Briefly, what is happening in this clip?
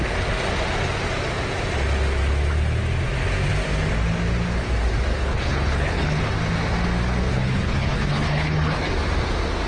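Car driving: a steady engine and tyre rumble.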